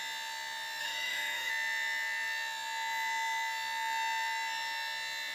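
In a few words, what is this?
hydraulic hoist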